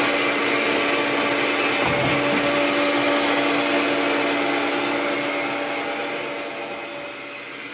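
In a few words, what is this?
bandsaw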